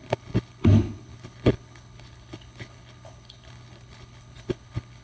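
A single sharp knock about a second in, then a few faint light clicks and taps over a steady low hum.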